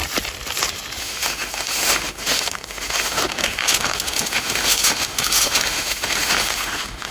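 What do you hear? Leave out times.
Nylon tent fabric rustling and crinkling as it is handled and pulled over its frame.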